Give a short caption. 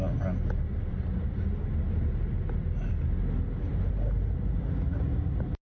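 Steady low rumble of a car and road traffic heard from inside a car, with faint muffled voices now and then.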